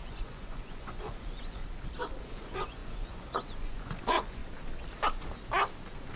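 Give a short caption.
Wild birds calling.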